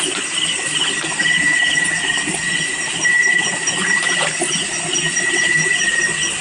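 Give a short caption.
A steady insect chorus: a high, unbroken whine with a rapid, evenly pulsed chirping above it. A few sharp knocks stand out.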